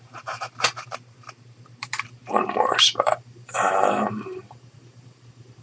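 Computer keyboard and mouse clicks, sharp and scattered, with two short muttered voice sounds about two and a half and three and a half seconds in, over a steady low electrical hum.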